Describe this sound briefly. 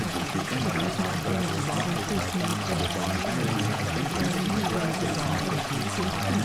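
Steady running water, like a flowing stream, unbroken throughout.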